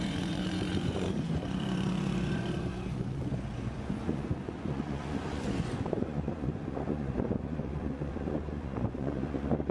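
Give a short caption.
Vehicle engine running and road noise heard from inside a moving vehicle.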